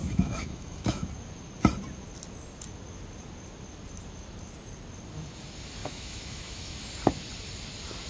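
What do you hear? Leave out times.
Cleaver chopping raw shrimp on a wooden chopping block.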